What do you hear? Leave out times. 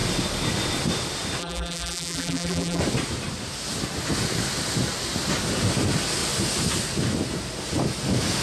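Wind buffeting the microphone over the rush of rough, choppy sea around a moving boat.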